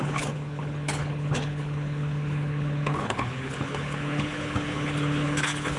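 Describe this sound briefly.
Rear-loading garbage truck's diesel engine running steadily while a wheeled trash cart is tipped into the hopper.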